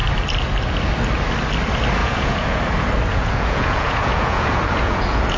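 Wind buffeting the microphone of a camera on a moving bicycle, over a steady low rumble of riding on the road. A few faint clicks and rattles come through, more of them near the end.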